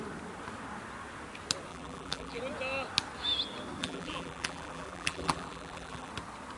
monheim, sportplatz, fussballtraining
soccer training on a sunday morning
project: :resonanzen - neanderland soundmap nrw: social ambiences/ listen to the people - in & outdoor nearfield recordings
18 April, 13:36